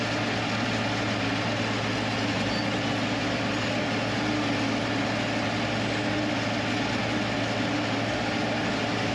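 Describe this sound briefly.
Diesel engine of a TD15C crawler dozer running steadily, heard close up from the operator's seat.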